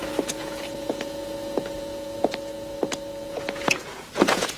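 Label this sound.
paper files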